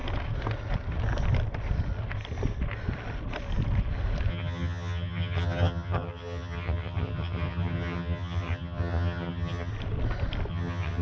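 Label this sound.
mountain bike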